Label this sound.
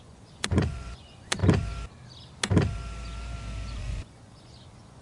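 knock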